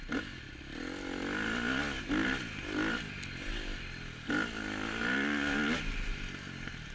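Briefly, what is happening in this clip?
KTM motocross bike's engine being ridden hard on a dirt track, revving up and falling back again and again as the rider accelerates and shifts, with wind rushing over a helmet-mounted microphone and occasional knocks and clatter from the bike over bumps.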